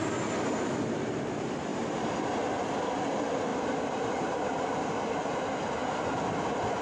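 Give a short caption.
Diesel freight train hauled by a 15D locomotive with a TEM2 approaching, its engine rumble growing steadily louder.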